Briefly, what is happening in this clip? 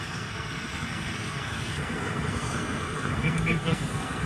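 Steady road and engine noise heard from inside a moving car's cabin at highway speed.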